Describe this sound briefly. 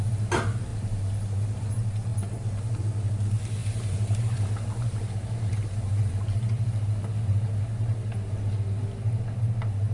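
A steady low hum runs throughout, under a wooden spatula stirring rice and hot water in a metal pot.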